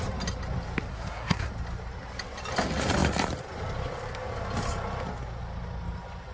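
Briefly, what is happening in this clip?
Diesel farm tractor engine running steadily under load, with scattered sharp cracks and knocks.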